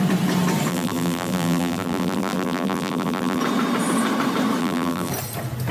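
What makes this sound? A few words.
machinery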